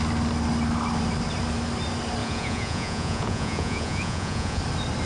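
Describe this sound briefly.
Canada goose goslings giving soft, scattered short peeps as they graze, over a steady low hum.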